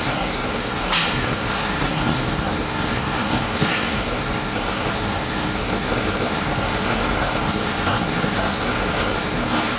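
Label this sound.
paper machine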